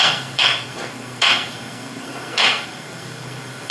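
About six short, sharp clicks at uneven intervals, the first two close together, over a faint steady low hum.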